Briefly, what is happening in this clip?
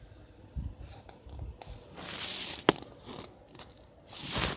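Handling noise from a phone being moved and set in place: rustling and low bumps against the microphone.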